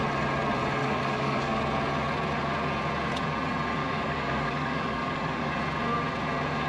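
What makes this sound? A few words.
tractor engine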